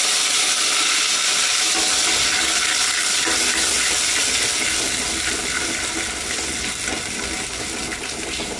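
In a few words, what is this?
frying pan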